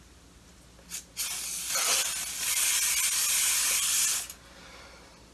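Preval aerosol spray unit hissing as it sprays alcohol-based body paint: a short puff about a second in, then a steady spray of about three seconds that cuts off sharply.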